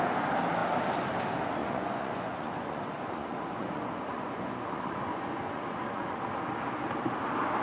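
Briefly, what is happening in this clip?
Road traffic going by: a steady wash of engine and tyre noise that swells and eases as vehicles pass.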